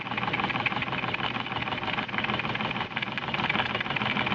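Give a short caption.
Jensen Twin-25 twin-cylinder model marine steam engine running on steam, chugging along at low speed with a steady, rapid mechanical rhythm.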